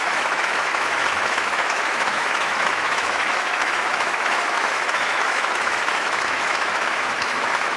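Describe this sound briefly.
Large concert-hall audience applauding steadily.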